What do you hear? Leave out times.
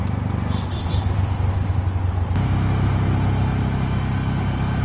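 Auto-rickshaw (tuk-tuk) engine running steadily as it drives along a road, with road and wind noise from inside the open cabin.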